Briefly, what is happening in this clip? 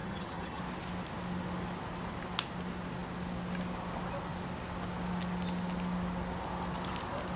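Insects chirring steadily, over a low steady hum.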